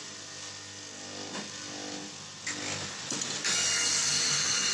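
Electric straight-knife cloth cutting machine running with a steady motor hum. About three and a half seconds in, a much louder hissing noise starts and holds nearly to the end.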